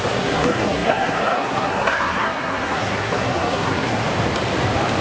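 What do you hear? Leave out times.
Canoe polo in an indoor pool hall: kayak paddles splashing and boats churning the water under a steady wash of hall noise.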